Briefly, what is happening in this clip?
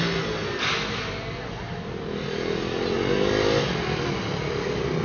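KTM Duke 390's single-cylinder engine revving up and falling back again and again as the bike is throttled on and off through tight turns, the pitch rising and dropping with each turn.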